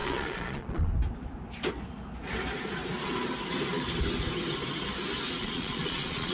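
20-inch manual reel mower with its spinning reel whirring steadily as it is pushed across short grass, heard from a distance. The whir drops away for about two seconds, starting about half a second in, with a few low thumps and one sharp click in that gap, then resumes.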